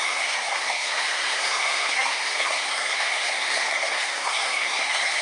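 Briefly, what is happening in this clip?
A small stream flowing and babbling steadily. A continuous chorus of frogs sits over it as an unbroken high band.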